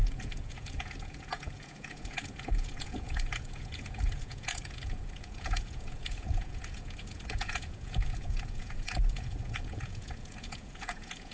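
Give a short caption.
Underwater sound picked up by a submerged GoPro.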